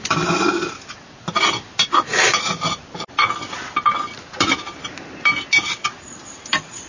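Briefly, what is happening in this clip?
Long metal spoon stirring and scooping cooked rice in a metal pot.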